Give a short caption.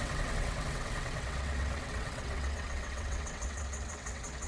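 Four-stroke diesel engine running down after being shut off at its fuel lever. Its running sound fades steadily, and the beats of its strokes slow as it coasts toward a stop.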